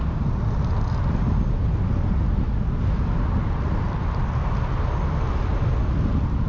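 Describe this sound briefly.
Steady rush of wind on the microphone of a camera carried on a moving bicycle, swelling and easing gently.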